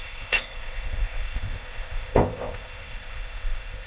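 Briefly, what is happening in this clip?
A tomato masala sizzling in oil in an aluminium kadai, stirred and scraped with a metal spoon. The spoon clicks against the pan many times, and some strikes set the pan ringing briefly.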